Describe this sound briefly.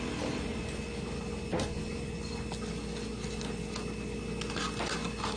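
Eating sounds: chewing a toasted grilled cheese sandwich, with scattered sharp clicks and taps from the paper sleeve and objects being handled.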